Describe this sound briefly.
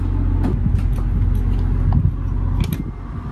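Scattered light metallic clinks and rattles as a thin metal interior wall panel is handled and lifted out, over a steady low hum.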